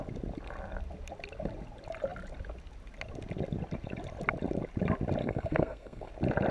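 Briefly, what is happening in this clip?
Water sloshing and gurgling.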